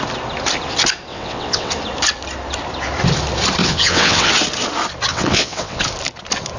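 Shoes tapping and scuffing on stone paving while a large cardboard box is handled. Irregular taps and scrapes, with a longer rustling scrape about three and a half to four and a half seconds in.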